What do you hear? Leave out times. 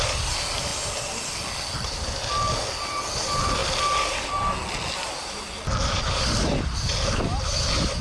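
Wind rushing over the microphone of a camera on a BMX bike riding a track at speed, with tyre noise and knocks and rattles over the jumps.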